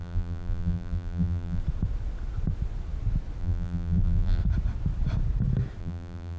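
Footsteps on dry fallen leaves and stones, irregular sharp knocks and rustles that come thicker and louder about four to five and a half seconds in, over a constant low rumble of wind and handling on the microphone.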